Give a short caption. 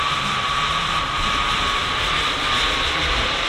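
Four JetsMunt 166 model jet turbines on a large RC Airbus A380 running in flight with a steady high whine as the model passes overhead.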